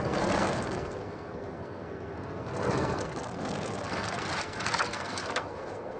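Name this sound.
rain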